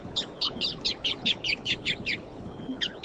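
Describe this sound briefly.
Small caged parrots chattering.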